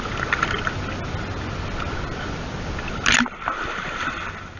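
Water sloshing as a hooked tarpon thrashes at the boat side, with a single loud splash from the fish about three seconds in.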